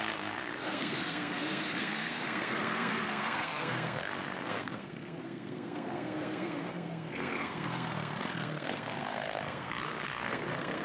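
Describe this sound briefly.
Motocross bike engines revving hard as riders pass one after another through a dirt-track corner. The sound swells and fades with each pass, its pitch rising and dropping as the throttle is opened and the riders shift.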